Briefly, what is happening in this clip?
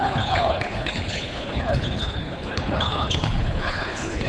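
Basketball game in a large echoing gym: a ball bouncing on the hardwood court amid voices of players and spectators calling out.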